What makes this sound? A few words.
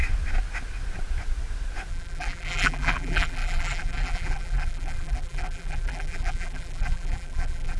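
dog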